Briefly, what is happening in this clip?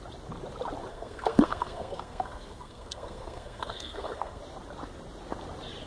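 Irregular splashing of water as a small carp hooked on ultralight tackle thrashes at the surface.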